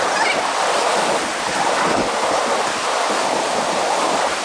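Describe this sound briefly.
Whitewater rapids rushing around an inflatable raft, a steady loud wash of water.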